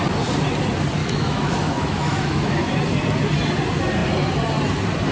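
Busy indoor food-hall ambience: indistinct chatter from many diners over a steady low hum.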